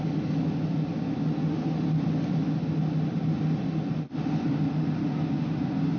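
Steady low drone of an airliner cabin in flight, with a constant hum; it drops out for an instant about two-thirds of the way through.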